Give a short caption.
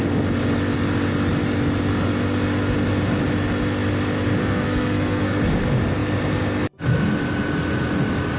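Hero Splendor XTEC motorcycle's single-cylinder engine running at a steady highway cruise, under wind and road noise on the moving camera's microphone.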